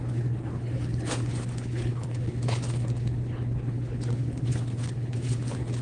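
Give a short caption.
Shop ambience: a steady low hum with scattered sharp clicks and plastic crinkling as a wheeled shopping basket trolley is pulled along the aisle.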